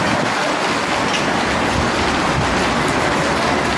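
Steady outdoor background noise, an even hiss without a distinct source, with a faint click about a second in.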